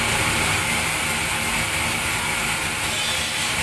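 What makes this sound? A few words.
band saw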